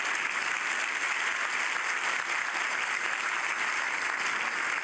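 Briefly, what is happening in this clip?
The orchestra's last chord dies away.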